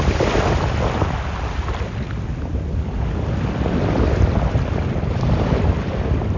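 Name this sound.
ocean waves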